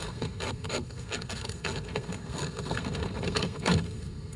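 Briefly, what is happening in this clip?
Plastic front door trim panel of a 1998–2005 Lexus GS being shifted and lifted off the door: a run of light clicks and rustles.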